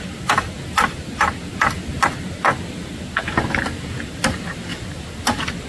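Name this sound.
machete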